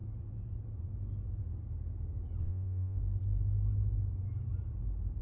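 Steady low rumble of a car driving on a freeway, heard from inside the cabin, swelling a little about two-thirds of the way through.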